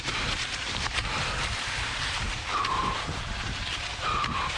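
Wind buffeting an action camera's microphone as a cross-country skier skates at race pace, with a rough low rumble, irregular scrapes and clicks from the skate skis and poles on the snow, and a couple of short squeaky tones near the middle and the end.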